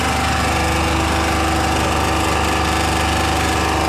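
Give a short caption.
Chinese-made 2000-watt open-frame portable generator running steadily at constant speed, making a strange noise.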